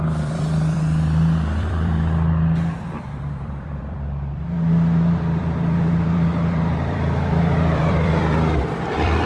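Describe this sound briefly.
Heavy diesel trucks driving past one after another, among them a long-hood tractor pulling a dump trailer and a loaded, tarped dump truck, their engines droning steadily and loudly. The sound changes abruptly a few times as one truck's pass gives way to the next.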